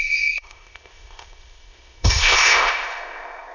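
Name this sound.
rifle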